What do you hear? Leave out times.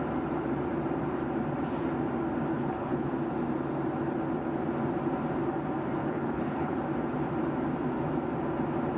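Steady cabin drone of a Boeing 757-200 in flight, the hum of its Rolls-Royce RB211 engines mixed with airflow noise. A few faint clicks sound over it.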